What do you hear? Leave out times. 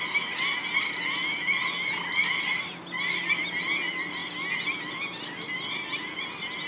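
A flock of black-winged stilts calling: a dense chorus of short, sharp, rapidly repeated notes, many birds overlapping.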